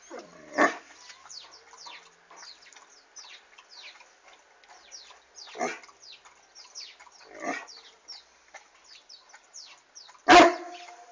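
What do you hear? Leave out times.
Irish wolfhound barking. A few spaced barks come first.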